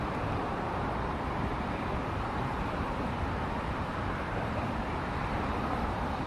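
Steady outdoor background noise: a low, even hum with no distinct events.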